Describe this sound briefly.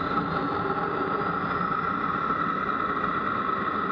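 L-29 Delfin's turbojet engine running steadily, heard from the cockpit, with a strong steady whine.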